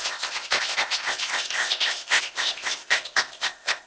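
Audience applauding: many hands clapping irregularly, thinning out near the end.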